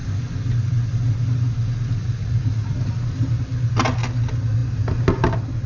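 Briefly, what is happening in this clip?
Hot oil bubbling and sizzling in an electric deep fryer as fried bluegill are lifted out, with several sharp clicks of metal tongs.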